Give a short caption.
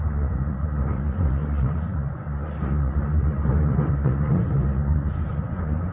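Inside a moving passenger train coach: the steady low rumble of the wheels running on the rails, swelling and easing, with scattered clicks from rail joints and points.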